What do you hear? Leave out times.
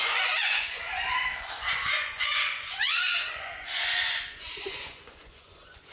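Cockatoos and other parrots in breeding aviaries screeching and squawking.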